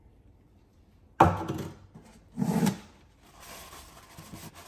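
A sharp knock about one and a half seconds in and a second clunk a second later as the throttle body and spray can are handled, then a paper towel rubbing inside the bore of a Porsche Boxster 986 throttle body as it is wiped clean.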